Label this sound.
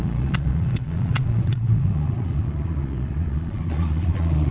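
lighter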